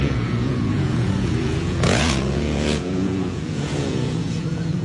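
Motocross dirt bike engines revving hard as the bikes race round a dirt track, the engine pitch rising and falling with the throttle. A brief loud rush of noise comes about one and a half seconds in.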